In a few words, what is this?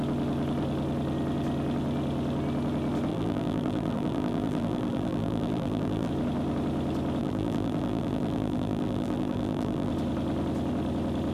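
car engine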